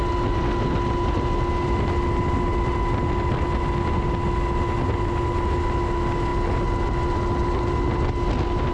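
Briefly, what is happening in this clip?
Cabin noise of a UH-60 Black Hawk helicopter in flight with the door open.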